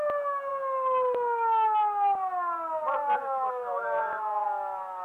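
Highway patrol car's siren sounding one long wail, its pitch falling slowly and steadily. Faint clicks come about once a second underneath it.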